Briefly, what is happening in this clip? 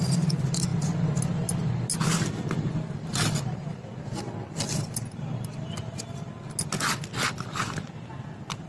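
Hands working compost fertilizer into the soil of a plastic plant pot: scattered soft crumbly rustles and scratches at irregular moments.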